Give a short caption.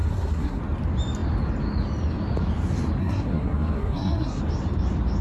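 Small birds chirping in the background.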